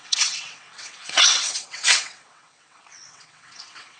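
Two short, sharp animal calls about two-thirds of a second apart, the first the louder, after a couple of faint clicks.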